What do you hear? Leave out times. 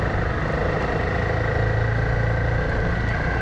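Honda CRF trail motorcycle's engine running on the move at a mostly steady pitch, with a constant rush of noise beneath it.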